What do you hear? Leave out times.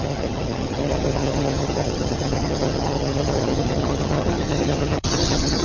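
Brienz Rothorn Bahn steam rack locomotive and its coaches passing slowly, a steady hiss of steam over the low rumble of the train on the cog rack.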